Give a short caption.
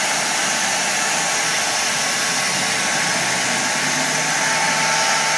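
Handheld hair dryer running steadily on hot air, a rush of blowing air with a faint steady whine.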